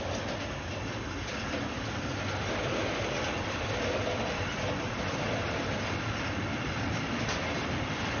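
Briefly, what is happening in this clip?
Freight train of covered hopper wagons rolling past, its wheels running steadily on the rails.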